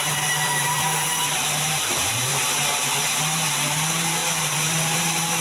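Large sawmill band saw running with a steady whir and hiss. A low hum under it sags and climbs back up just after the start and again about two seconds in.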